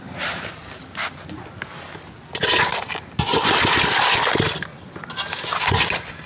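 Wet sloshing and squelching of muddy pond water in three bursts, with a sharp thump near the end, as climbing perch are stirred in the shallow mud.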